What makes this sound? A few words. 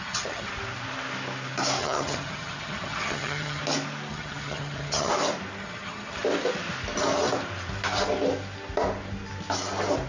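spatula stirring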